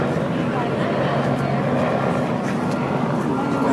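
A steady, low engine drone with voices chattering in the background.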